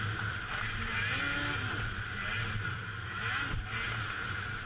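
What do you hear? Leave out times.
Racing snowmobile's engine revving hard, its pitch climbing and falling over and over as the throttle is worked through the course, over a steady high whine.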